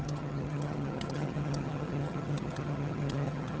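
Steady low hum inside an original Montgomery hydraulic elevator cab, with a faint higher steady tone and a few light clicks.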